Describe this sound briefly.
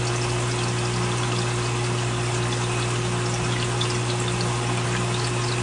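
Aquarium filter running: water steadily trickling and splashing into the tank, over a constant low hum.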